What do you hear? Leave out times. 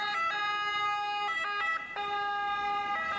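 Italian ambulance's two-tone siren, switching back and forth between a high and a low note.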